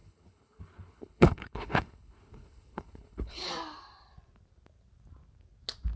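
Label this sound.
thumps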